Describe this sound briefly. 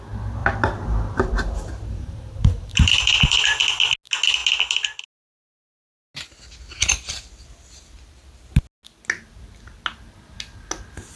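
Desk-top paper-crafting sounds: scattered clicks and taps of paper and tools being handled.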